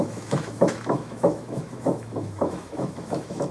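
Bench vise being tightened on a part: a run of light, evenly spaced clicks, about three a second, over a faint steady hum that stops about two-thirds of the way through.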